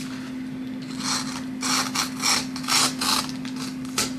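Box cutter slicing through a well-packed parcel in several short cutting strokes, with a sharp click near the end.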